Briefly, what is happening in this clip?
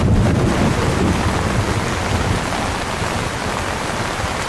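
Steady rain pattering on an umbrella.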